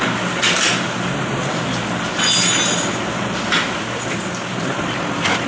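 Steady background hum with a few brief rustles and light clinks, about four in all, as banknotes are handed over and pinned onto a garland of paper money and foil. The clink about two and a half seconds in has a short ringing tone.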